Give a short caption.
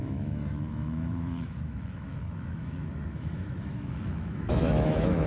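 A pack of motocross dirt bikes racing, many engines running together.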